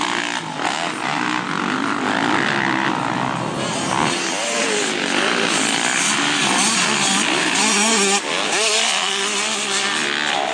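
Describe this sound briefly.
Motocross dirt bike engines revving as the bikes ride the track, the pitch rising and falling with the throttle.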